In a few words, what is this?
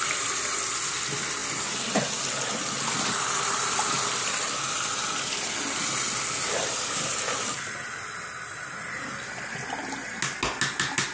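water tap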